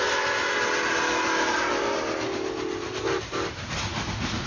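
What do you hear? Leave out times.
Milwaukee Road 261, a 4-8-4 steam locomotive, approaches blowing its steam whistle, several tones sounding together, in four long blasts.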